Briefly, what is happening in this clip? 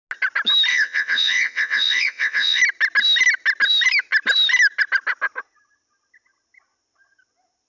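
Grey francolin calling.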